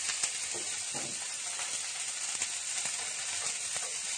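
Shrimp sizzling steadily in hot cooking oil in a frying pan, stirred and turned with chopsticks, with a few light taps of the chopsticks against the pan.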